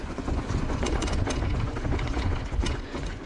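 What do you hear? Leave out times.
Mountain bike rolling fast down a loose, dusty dirt trail: tyres on dirt, with the chain and frame rattling in quick irregular clicks over the bumps and wind rumbling on the microphone.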